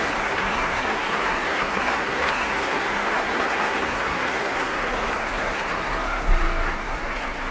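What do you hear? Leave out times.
Concert audience applauding at the close of a live orchestral performance.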